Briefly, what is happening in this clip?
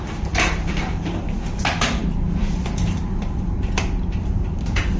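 Haircutting scissors snipping through sections of wet hair on a mannequin head: a scattered series of sharp clicks.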